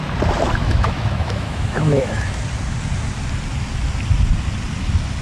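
Low, uneven rumble of wind on the microphone, with a few sharp clicks about half a second in and a brief exclamation near the middle.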